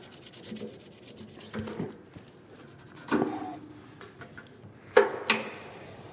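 Rubbing and scraping as a motorcycle is worked loose from its shipping packing, with a knock that rings briefly about halfway through and two sharp knocks near the end.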